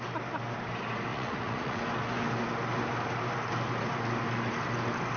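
Electric wire-stripping machine running steadily as thick 500 MCM copper cable feeds through it: a constant low motor hum under a broad rushing noise.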